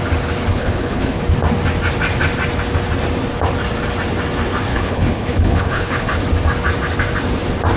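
Gray coloured pencil shading on paper: faint, repeated scratchy strokes, with a few light ticks.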